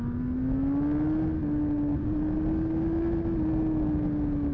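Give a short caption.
Suzuki GSX-R1000 inline-four sportbike engine under way, heard from the bike with wind rush.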